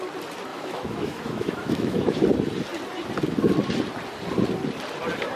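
Wind buffeting the microphone in irregular gusts, with people's voices faintly in the background.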